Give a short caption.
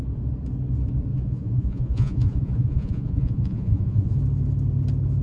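Inside the cab of a 2008 Dodge Dakota V8 4x4 driving on a snow-covered road: a steady low rumble of engine and tyres, with a few faint clicks.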